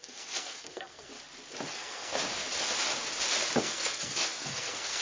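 Thin plastic shopping bags rustling and crinkling as groceries are taken out of them, getting busier about two seconds in, with a few sharper crackles.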